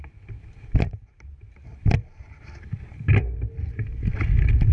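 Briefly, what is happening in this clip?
Bike rolling fast along a trail.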